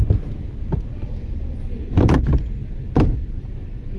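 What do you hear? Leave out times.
Plastic lower dashboard trim of a 2019 Toyota Corolla being pried and pulled loose: a series of sharp plastic clicks and knocks as the retaining clips give.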